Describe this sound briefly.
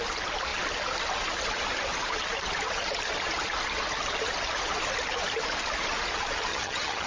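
Water from a bamboo fountain spout trickling and splashing steadily into a pool.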